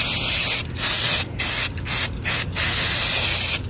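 Aerosol can of Krylon Fusion All-in-One spray paint hissing, in a series of short bursts with brief breaks between them; the longest burst comes just before the end.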